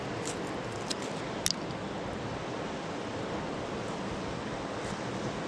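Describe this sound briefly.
River water running steadily, with a handful of short sharp knocks and splashes scattered over it.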